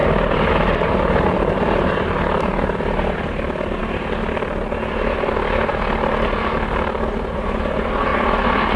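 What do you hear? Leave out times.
Mi-38-2 helicopter flying past overhead: its rotor and turbine engines make a continuous drone with steady low tones, swelling and easing a little in loudness.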